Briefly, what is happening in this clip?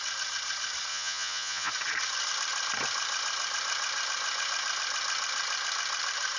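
Citroën Saxo's TU-series engine idling steadily with washing-up liquid in place of engine oil, heard close to the open oil filler, with a fast, even ticking.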